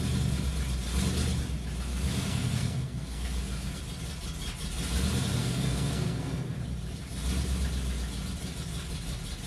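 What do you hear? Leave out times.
1974 Pontiac Firebird Formula 400's 400 V8 on a cold start.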